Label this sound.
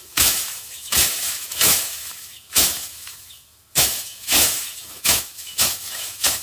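scraping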